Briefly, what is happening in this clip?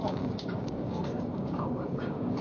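Airbus A350-900 cabin noise while taxiing after landing: a steady low rumble and engine hum, with faint passenger chatter throughout.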